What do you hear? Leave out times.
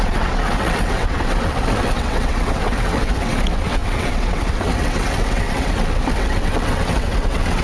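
Steady road and wind noise from a vehicle cruising at highway speed, heard from inside the cab.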